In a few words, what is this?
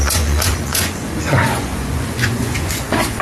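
screwdriver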